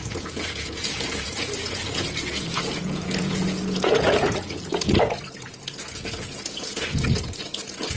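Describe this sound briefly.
A bristle brush scrubbing a black plastic fan part in a bucket of water: sloshing, splashing and scrubbing.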